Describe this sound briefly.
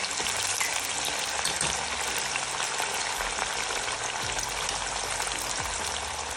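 Raw sweet potato sticks deep-frying in a pot of hot oil: a steady, dense crackling sizzle from a freshly added batch.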